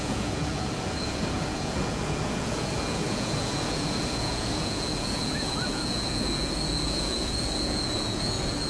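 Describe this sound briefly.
RER B electric commuter train pulling into the platform and braking, with a rumble that grows as it draws alongside and a few clicks of the wheels over rail joints.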